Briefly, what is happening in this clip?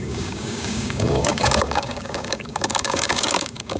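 Water dripping and trickling, with scattered clicks and knocks, as a wire-mesh fish trap is handled over a wooden boat.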